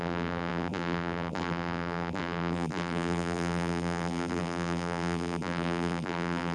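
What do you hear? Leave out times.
Class 323 electric multiple unit pulling away at low speed, its wheels knocking over rail joints in pairs, three pairs of knocks in all.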